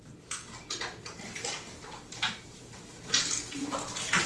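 Kitchen handling noises: a series of short rustles and light knocks, irregular and about once a second, with the loudest cluster a little over three seconds in, from someone off-camera fetching sugar.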